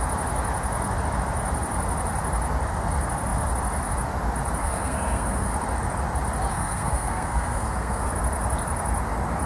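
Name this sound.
insect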